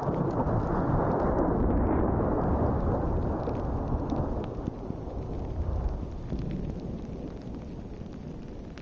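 Thunder breaking out suddenly and rolling on for several seconds, loudest in the first few and slowly fading. Light ticks of pea-sized hail are heard throughout.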